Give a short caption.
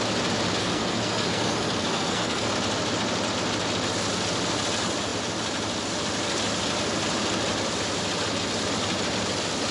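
Diesel-engine-driven paddy thresher running steadily at work: a constant low engine hum under a dense rattle of grain and straw being thrown across the shaking sieve.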